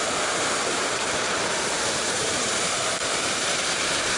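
Steady rushing noise of wind and water.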